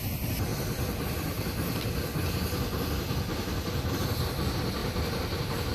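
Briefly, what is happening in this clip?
Shay geared steam locomotive's whistle sounding for a road crossing.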